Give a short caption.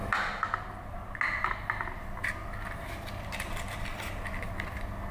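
Sharp clicks, a few single ones early on.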